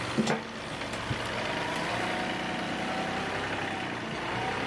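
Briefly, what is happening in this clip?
John Deere 2038R compact tractor's three-cylinder diesel running as the front loader bucket is worked over freshly ground stump chips, the engine pitch rising and falling.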